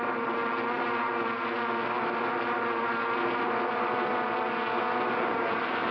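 Electric motors and propellers of a hovering multirotor drone, heard through the drone's own onboard camera as a steady buzz of several even tones.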